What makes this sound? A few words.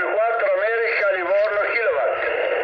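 radio receiver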